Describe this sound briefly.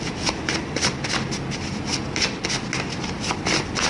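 A deck of divination cards being shuffled by hand.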